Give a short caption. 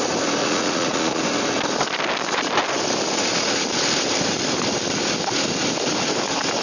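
Motorcycle riding along at speed, its engine running steadily under a loud, even rush of wind on the phone's microphone.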